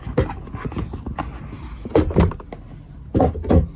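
Small cardboard box being opened by hand on a wooden table: the lid lifted off and the box handled, giving scattered soft knocks and cardboard scrapes, with two sharper knocks near the end.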